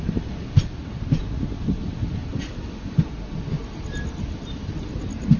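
Passenger train running, heard from inside the coach: a steady low rumble with irregular knocks from the wheels on the track.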